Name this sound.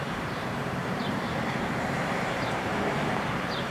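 ambient rumble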